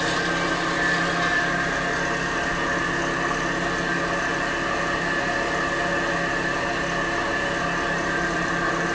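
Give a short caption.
A stone-cutting machine with a 15-inch circular blade, belt-driven and water-fed, running steadily with a whine.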